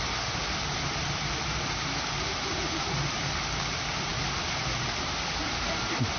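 Steady rushing hiss of flowing water in an otter enclosure's pool, with one short sharp knock about six seconds in.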